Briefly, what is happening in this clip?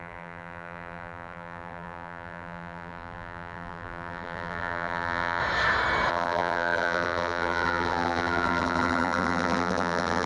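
easyJet Airbus A320-family twin-jet airliner on landing approach with gear down, its engines growing steadily louder as it comes in low overhead. A high whine falls in pitch as it passes, over a broad rumble.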